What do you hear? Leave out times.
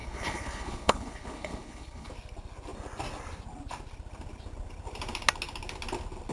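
A dog running around on a couch: scattered scrapes, knocks and clicks from its scrambling on the cushions over a steady low rumble.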